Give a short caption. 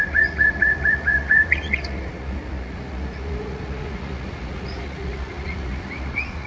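Small birds singing in short, repeated trills and chirps, one phrase after another, over a steady low rumble.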